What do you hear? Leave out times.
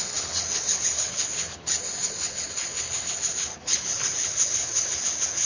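Greater coucal chicks begging at the nest.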